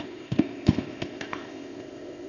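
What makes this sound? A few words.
computer keyboard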